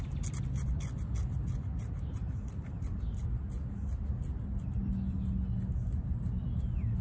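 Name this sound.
opossum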